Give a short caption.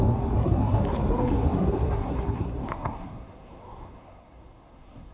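Wind buffeting the microphone of a camera on a moving e-bike, a heavy low rumble with a few faint clicks.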